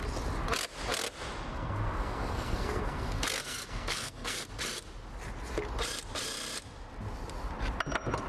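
Hand tools working on a car's engine mount in the engine bay: a string of irregular clicks and knocks, with two longer noisy stretches about three and a half and six seconds in.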